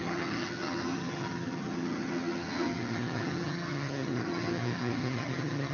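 Car engine revving and running: its pitch rises and falls in the first second or so, then holds fairly steady.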